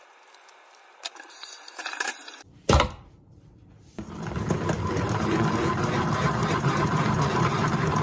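Kitchen scissors snipping lettuce in a few faint clicks, then one sharp knock just before three seconds in. From about four seconds in, a plastic salad spinner is spun by hand: a loud, steady whirring with a fast ticking rattle.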